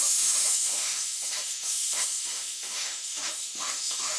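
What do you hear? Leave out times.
Spaghetti sizzling in a frying pan of hot olive oil and breadcrumbs while metal tongs stir and toss it, clicking against the pan.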